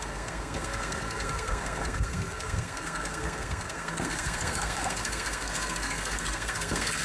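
LEGO Technic motor driving a small plastic reciprocating mechanism: a faint steady motor hum with light plastic clicks. About six and a half seconds in it gets louder, with a fast, even ticking.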